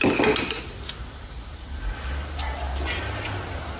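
Light clicks and knocks of hands and a tool on a car's front brake caliper, bunched in the first second, with a few fainter ticks later, over a steady low hum.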